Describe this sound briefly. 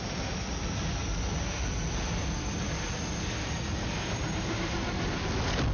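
Trailer sound-design riser.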